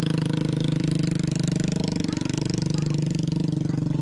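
Small moped engine running at low revs close by, a steady rapid putter that wavers only slightly in pitch.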